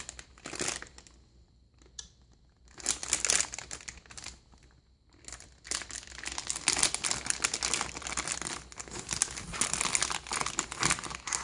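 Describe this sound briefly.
A baby crinkling and crumpling a foil bag in her hands, in irregular bursts of rustling.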